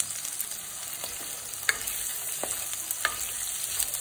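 Sliced onions, green chillies and curry leaves frying with a steady sizzle in a clay pot, stirred with a wooden spatula, with a few sharp clicks as the spatula knocks the pot.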